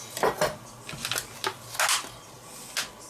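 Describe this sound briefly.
A few light, irregular clicks and taps from a plastic bacon tray being handled on a wooden cutting board.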